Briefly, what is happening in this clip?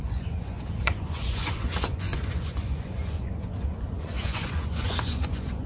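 Paper pages of a Dingbats hardcover notebook being handled and turned by hand: a series of short, scattered papery rustles and rubs, over a steady low background rumble.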